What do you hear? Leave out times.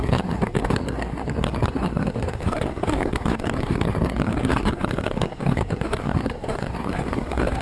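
Steady wind rush and road noise on a helmet-mounted camera's microphone while riding a BMW R1200RT motorcycle.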